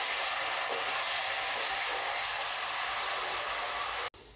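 Ginger-garlic paste and whole spices sizzling in hot oil in a kadhai as they are fried and stirred with a wooden spatula: a steady hiss that cuts off abruptly about four seconds in, leaving a much fainter sizzle.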